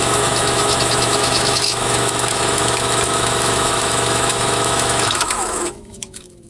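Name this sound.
applause, film projector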